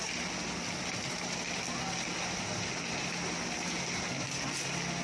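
Corn cobs cooking in a sauce in a wok: a steady sizzle with scattered crackles and pops, a couple of sharper ones about four and a half seconds in.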